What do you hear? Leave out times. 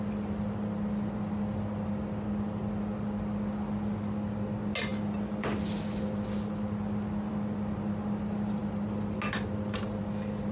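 A paint can and mixing cups handled on a workbench while leftover base coat is poured into clear coat.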